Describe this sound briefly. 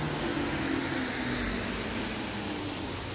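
Road traffic.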